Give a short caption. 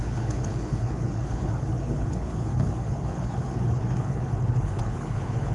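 Steady low rumble of a car driving, engine and tyre noise heard from inside the cabin.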